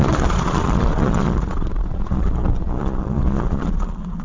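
Vehicle collision heard from inside the crashing vehicle: loud, continuous crunching and clattering of metal and debris that dies down about four seconds in, leaving a steady hum.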